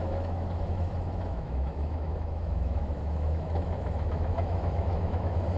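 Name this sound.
diesel engine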